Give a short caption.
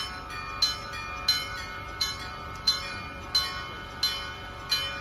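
Electric bell of a railway level crossing ringing its warning steadily.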